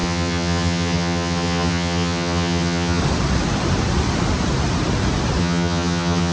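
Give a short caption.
Athabasca Falls: the Athabasca River pouring over the falls and through the gorge, a loud, steady rush of white water.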